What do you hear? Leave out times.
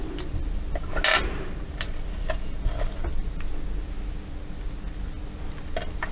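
Light clinks and taps of a metal file and an oval stainless-steel soap bar being handled and set down on a glass craft mat.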